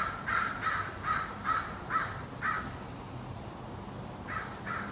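Crow cawing faintly: a quick run of about seven harsh caws, then a pause, then two more caws near the end.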